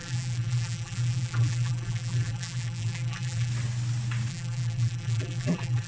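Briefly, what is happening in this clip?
Ground pork with onion and garlic sizzling in a nonstick frying pan while a spatula stirs and scrapes it, with occasional sharp clicks of the spatula against the pan. A steady low hum runs underneath.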